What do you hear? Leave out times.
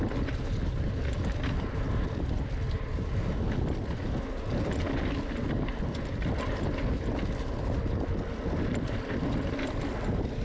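Wind rushing over the microphone of a mountain bike being ridden fast on a dirt trail, with frequent rattles and knocks from the bike over rough ground.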